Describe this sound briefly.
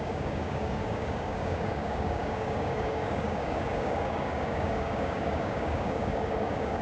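Peterbilt semi truck running at highway speed alongside, a steady heavy rumble of diesel engine and tyres, with a steady whine from the truck's turbocharger on top.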